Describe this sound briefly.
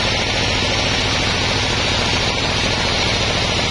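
Band sawmill running, its blade sawing lengthwise through a log: a steady hiss and whine over the low hum of the mill's motor.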